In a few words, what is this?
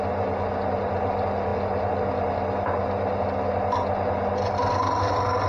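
disc sander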